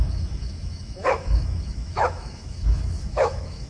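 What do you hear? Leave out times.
A dog barking.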